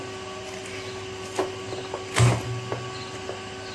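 Glued plastic diffuser dome of an LED bulb being forced off its body by hand: a few small clicks and creaks, then one sharp crack about two seconds in as the glue bond breaks and the dome comes free.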